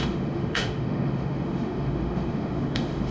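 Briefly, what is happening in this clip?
Four short, sharp clicks of a hard-plastic elbow pad and its strap being handled as it is fastened onto a child's arm.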